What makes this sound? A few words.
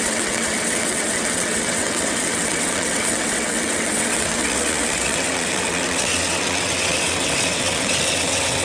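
diesel locomotive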